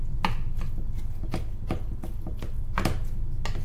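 Wooden spatula scraping and knocking against a frying pan as minced beef is stirred and broken up, in short strokes about three times a second.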